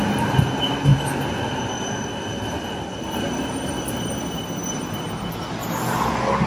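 Coastal Tram tram on metre-gauge track rolling past close by: a steady running noise with a thin high whine that stops about six seconds in, and a deeper rumble building near the end.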